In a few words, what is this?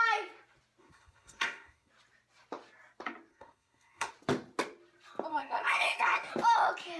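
children shouting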